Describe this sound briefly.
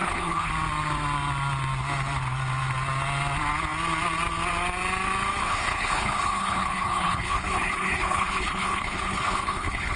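On-board sound of a kart's Rotax Max 125 single-cylinder two-stroke engine at racing speed, its pitch climbing as it accelerates and falling as it slows, over and over through the lap.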